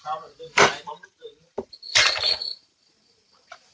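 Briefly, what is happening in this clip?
Cleaver chopping raw chicken on a thick round wooden chopping board.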